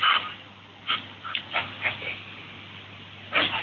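A dog gives one short bark just after the start, then only faint scattered ticks and rustles as it runs on grass, with a small cluster of them near the end.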